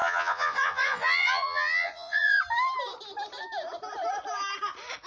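A young girl's high-pitched giggling and squealing laughter, in short bursts.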